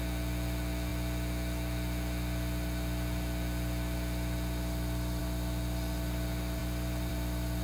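Steady electrical mains hum: a low, unchanging buzz with a few fixed higher tones above it over a faint hiss.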